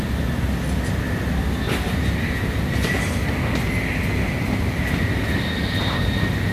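N700S Shinkansen train running at speed, heard from inside the passenger cabin: a steady low rumble under a faint, steady high whine, with a few light ticks.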